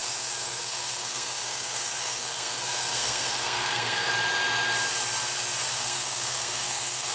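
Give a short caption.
Work Sharp Ken Onion Edition electric belt sharpener running steadily while a steel knife blade is ground against its abrasive belt, working one side of the edge up to a burr. The motor's hum and faint whine hold steady.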